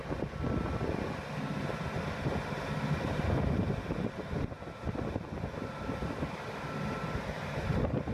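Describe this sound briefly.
Hydraulic chain jack rig and its power unit running loudly under test, a steady machine drone with continual rattling and clanking of steel.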